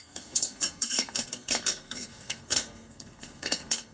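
Irregular sharp metallic clicks and clinks of a hex key working in a chainsaw's cylinder bolts as they are tightened, several a second with a short pause in the second half.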